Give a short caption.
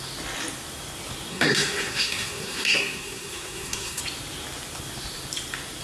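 A glass of juice and a metal spoon clinking.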